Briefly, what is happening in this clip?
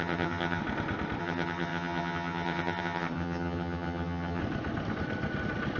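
Kubota RT120 walking tractor's single-cylinder diesel engine running steadily under load, a rapid even beat, as it drives its steel cage wheels through a flooded rice paddy.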